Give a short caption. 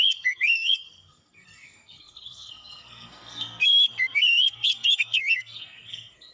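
Oriental magpie-robin singing.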